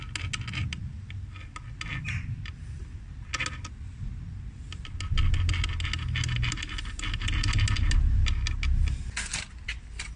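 Light clicks and rattles of small metal parts, scattered at first and coming thick and fast from about four and a half to nine seconds in, over a low rumble.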